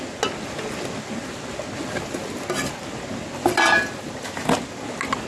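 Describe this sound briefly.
Scattered light clicks and knocks from handling an aluminium cooking pot, a plastic spice jar and a small plastic spoon while seasoning fish.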